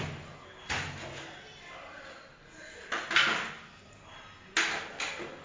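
Hard knocks and clatters from an old toilet's fittings being worked by hand at the cistern pipe, about five sharp strikes spread out, the loudest just over three seconds in.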